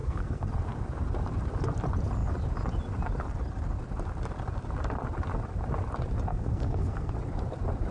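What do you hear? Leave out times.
Vehicle driving along a rough gravel track: a steady low rumble with frequent clicks and knocks from stones under the tyres.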